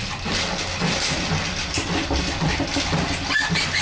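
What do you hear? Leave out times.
Puppy panting in quick, even breaths.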